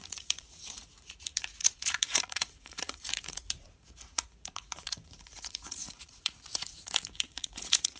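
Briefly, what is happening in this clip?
Plastic wrapper of a 2016-17 Parkhurst hockey card pack crinkling and tearing as it is opened by hand.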